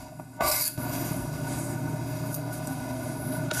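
Garlic clove crushed under the flat of a chef's knife struck with the heel of the hand on a wooden cutting board: one sharp knock about half a second in. A faint low hum follows, with a small click just before the end.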